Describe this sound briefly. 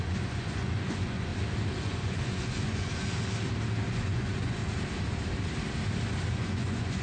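Railroad tank cars of a long freight train rolling past: a steady, loud run of steel wheels on the rails, with wheels clicking over the rail joints.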